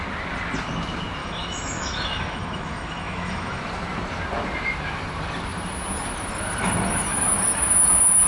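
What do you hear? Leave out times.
Intermodal freight train's container wagons rolling past with a steady rolling noise.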